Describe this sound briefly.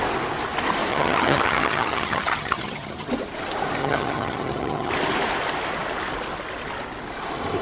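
Sea waves washing against the rocks of a harbour breakwater, with some wind.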